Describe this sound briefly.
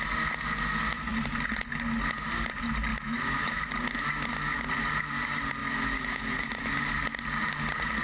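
Modified production speedway car's engine running hard at racing revs, heard from inside the cockpit: a loud, steady din of engine and wind with many small clicks and knocks.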